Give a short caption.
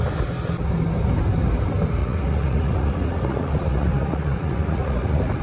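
Motorboat engine running steadily at speed, a continuous low drone mixed with the rush of water and wind buffeting the microphone.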